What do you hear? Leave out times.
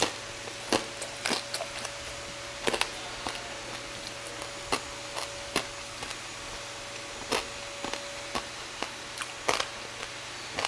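Close-up crunching and chewing of crispy roast pork belly crackling (lechon liempo): sharp, irregular crunches as it is bitten and chewed.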